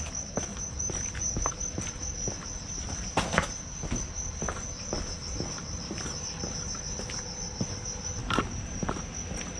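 Insects trilling steadily at a high pitch, with footsteps on a trail.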